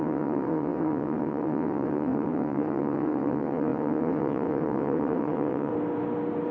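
Steady drone of factory machinery running outdoors: a constant rushing noise with a couple of fixed hum tones through it, unchanging throughout.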